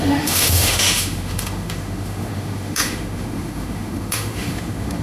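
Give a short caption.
Kitchenware clatter.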